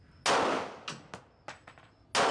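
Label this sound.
gunshot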